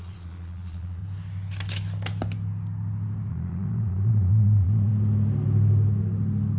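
A car engine running nearby, a low steady hum that grows louder to a peak about four to five seconds in and then eases off. A few short clicks come about one and a half seconds in.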